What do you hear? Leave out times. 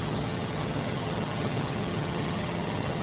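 Three-cylinder diesel engine of a 1970s Ford 4000 tractor running steadily at an even engine speed, heard close to its upright exhaust stack.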